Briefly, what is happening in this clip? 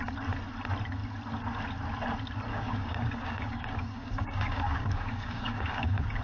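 A VX One sailboat under way, its hull rushing and splashing through the water, with a steady low rumble of wind buffeting the microphone.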